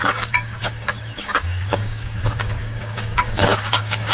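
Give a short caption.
Metal spoon stirring a thick batter in a plastic bowl: irregular small clicks and scrapes of the spoon against the bowl.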